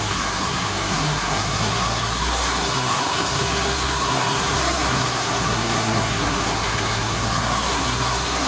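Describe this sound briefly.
1952 Ford 8N's four-cylinder flathead engine running a McCormick-Deering No. 5 silo filler as it chops corn stalks. The engine's pitch rises and falls over and over for most of the time.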